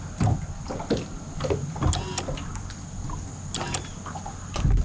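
Handling noises on a fishing boat: scattered clicks and knocks, two short runs of rapid clicking, and a heavier thump near the end.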